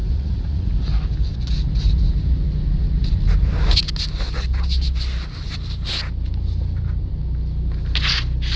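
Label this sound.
car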